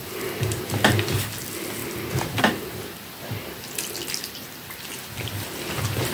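Thin fish-curry broth poured in a faint trickle from a bowl onto a plate of rice, with a few light clicks.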